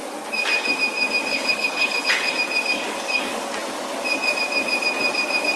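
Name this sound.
treadmill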